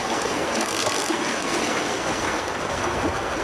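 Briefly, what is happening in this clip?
Steady rush of river water.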